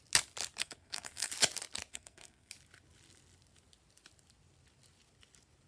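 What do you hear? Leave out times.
Plastic packaging and containers handled on a tabletop: scattered light taps and rustles.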